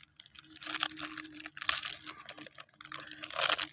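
Plastic biscuit packet being torn open and crinkled as biscuits are pulled out of it, in a few separate bursts of crackling.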